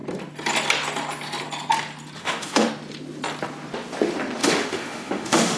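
Crockery and cutlery clattering in a quick run of sharp knocks and clinks as a dishwasher is unloaded, its wire rack being pulled out.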